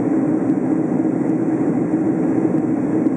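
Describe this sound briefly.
Steady cabin noise of a Boeing 767 in flight, heard inside the cabin: the twin jet engines and rushing airflow make one even, unbroken drone.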